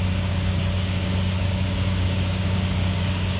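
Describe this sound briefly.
Steady engine and airflow drone heard from inside a small aircraft's cabin in level flight: a loud, constant low hum with a fainter overtone above it and a rushing hiss over the top.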